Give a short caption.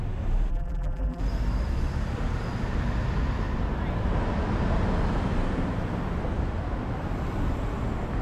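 Steady city traffic and road noise from a car driving on downtown streets: a low rumble of engine and tyres with other vehicles passing.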